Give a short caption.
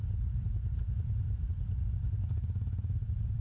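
Motorcycle engines idling close by, a steady heavy low rumble.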